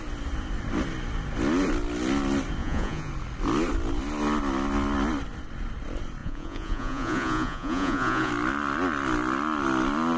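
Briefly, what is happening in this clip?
KTM motocross bike engine heard from on board, its revs rising and falling over and over as it accelerates out of corners and along the straights.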